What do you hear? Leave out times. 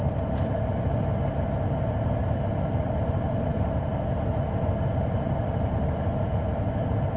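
The Caterpillar C9 ACERT diesel engine of a 2004 Neoplan AN459 articulated bus running steadily, heard from inside the bus.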